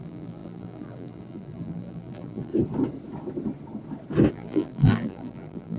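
A dog barking several times in short, sharp calls, the loudest pair about two-thirds of the way through, over the low steady running of a car heard from inside its cabin.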